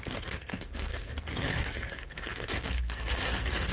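Clear plastic parts bag crinkling as it is handled, a dense run of small irregular crackles.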